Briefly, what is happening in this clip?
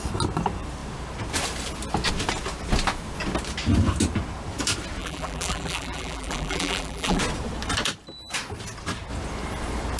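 Handling noise: scattered clicks, taps and knocks of objects being handled and the camera being moved.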